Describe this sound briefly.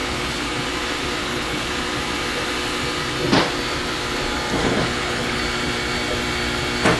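Gluwphy 20 W laser cutter running a cut, its air-assist pump and fan giving a steady mechanical hum.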